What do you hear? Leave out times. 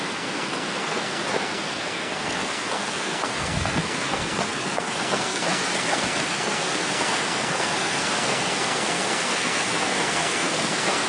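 Steady rushing, hissing noise from the audio of outdoor forest footage.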